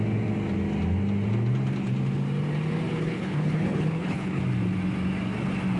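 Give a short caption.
Off-road Jeep engine revving in repeated surges.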